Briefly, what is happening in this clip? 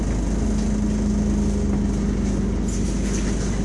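Scania OmniCity single-deck bus's diesel engine and road noise heard from inside the passenger saloon as the bus drives through town, the engine note shifting as it pulls and eases off, with small rattles from the body.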